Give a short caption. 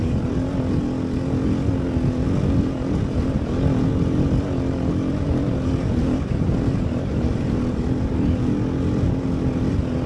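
A vehicle driving at a steady pace. The engine holds a fairly even note that wavers a little, over a constant rushing noise.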